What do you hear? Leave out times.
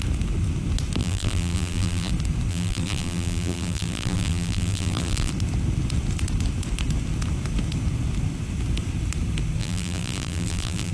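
Open wood fire of split logs and branches burning, crackling with frequent sharp pops and snaps over a steady low rush of flame.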